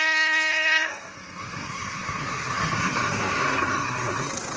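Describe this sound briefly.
Locomotive-hauled passenger train passing at speed.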